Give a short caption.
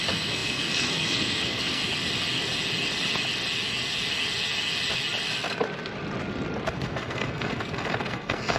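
Bicycle rear-hub freewheel buzzing with rapid ratchet clicks as the bike coasts.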